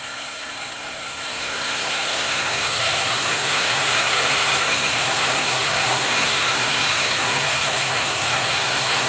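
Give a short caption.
Nissan QG four-cylinder petrol engine idling.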